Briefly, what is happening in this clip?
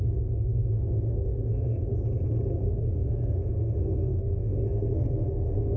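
Bicycle rolling over paving stones, heard through a handlebar-mounted camera: a steady low rumble of tyre and frame vibration with a steady hum running underneath and a few faint clicks.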